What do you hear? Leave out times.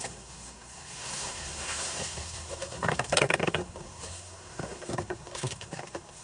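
Plastic overhead room-lamp housing in a car headliner being worked loose by gloved hands: rustling, scraping and small clicks.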